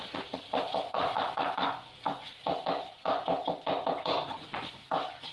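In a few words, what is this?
spatula scraping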